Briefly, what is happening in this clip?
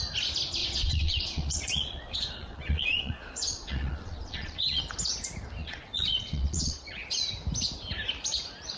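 A chorus of songbirds singing and chirping, many short, high calls overlapping throughout. Uneven low rumbles sit beneath.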